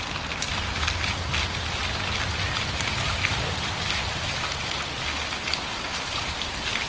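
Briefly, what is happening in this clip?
Water of a park fountain splashing steadily into its stone basin, an even hiss without breaks, with a low rumble underneath.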